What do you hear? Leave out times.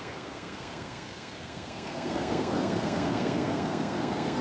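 Ocean surf breaking and washing up a sandy beach, swelling and easing in three long surges.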